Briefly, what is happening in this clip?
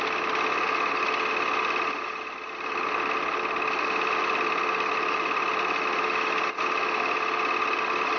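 Steady mechanical whirring and clatter of a home-movie film projector running.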